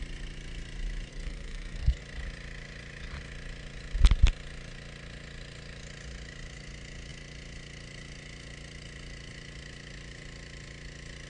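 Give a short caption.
Water rushing through a gold dredge's sluice box over expanded-metal riffles, with the dredge's gas engine running steadily underneath.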